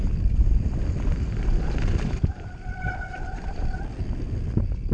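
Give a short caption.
Downhill mountain bike descending a dirt trail at speed: tyres rolling over packed dirt and roots, with constant knocking and rattling from the bike over bumps and wind on the microphone.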